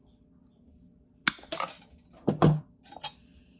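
Side cutters snipping through 16-gauge armature wire: one sharp snap about a second in, followed by light clicks of the wire being handled and a heavier knock a little before two and a half seconds in.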